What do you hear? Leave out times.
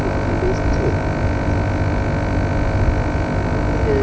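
A steady hum of several held tones.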